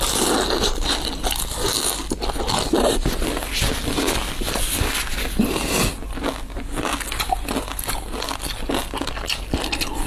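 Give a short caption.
Close-miked eating of crisp pan-fried dumplings: several crunchy bites into the fried crust, with chewing between them.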